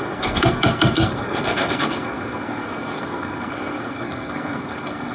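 A ladle knocked four times in quick succession against a steel skillet, ringing briefly, then a few lighter taps. Underneath, a pan of sauce simmers steadily.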